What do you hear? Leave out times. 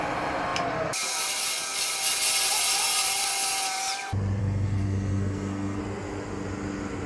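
Wood lathe running while a hand-held chisel cuts a spinning wooden dowel down to size: a rough shearing hiss of the cut over the motor's steady hum.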